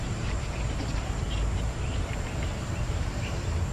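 Rubber spark plug wires and their boots being handled and sorted at an ignition coil pack, giving a few faint light clicks and rustles over a steady low background rumble.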